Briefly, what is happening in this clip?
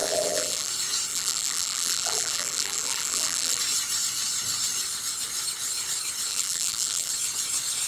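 Small hand-held hone rubbed back and forth along the flat back of a steel planer blade, a steady scraping rasp as the burr left by grinding is taken off.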